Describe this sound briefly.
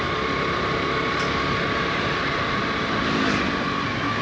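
A small 110cc single-cylinder motorcycle engine running steadily while riding, with wind and road noise.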